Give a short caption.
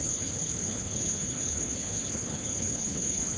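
Night insects, crickets, trilling steadily and high-pitched.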